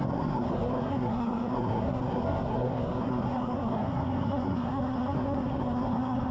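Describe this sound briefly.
MAN NG 313 articulated bus running on the road.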